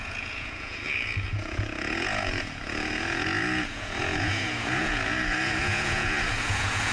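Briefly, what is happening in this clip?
Dirt bike engine revving up and falling back through the gears while riding, with heavy wind buffeting on the helmet camera's microphone.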